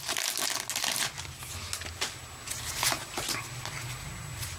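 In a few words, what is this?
booster pack wrapper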